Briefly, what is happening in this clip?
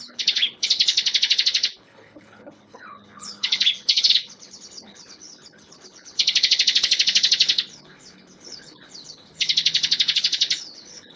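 Ciblek gunung (a mountain prinia) singing.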